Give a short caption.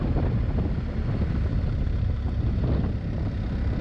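Motorcycle engine running steadily while riding, with a continuous noisy rush over the engine note.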